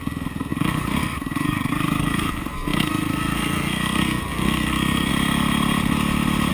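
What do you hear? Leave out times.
2009 Yamaha YZ450F's single-cylinder four-stroke engine running while ridden. Its revs rise and fall as the throttle is worked.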